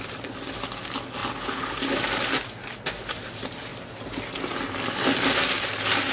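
White protective wrapping crinkling and rustling as it is handled and pulled off a leather handbag's handles, swelling in two louder stretches, about two seconds in and near the end.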